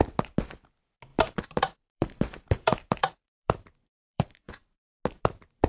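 A series of sharp knocks in quick groups of two to four, with short irregular pauses between the groups. Each group cuts off abruptly into dead silence.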